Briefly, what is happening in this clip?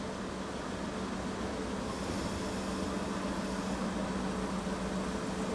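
DE10 diesel-hydraulic locomotive running as it draws slowly into the station: a steady engine hum that grows gradually louder as it nears.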